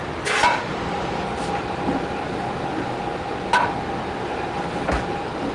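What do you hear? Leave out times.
Flour being scooped by hand in a steel dough-mixer bowl: a metal scoop scrapes and knocks against the bowl, with short rushing hisses and several sharp clinks.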